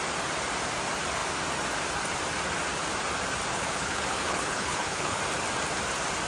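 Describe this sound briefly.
Steady rain falling on grass, shrubs and trees, an even hiss throughout.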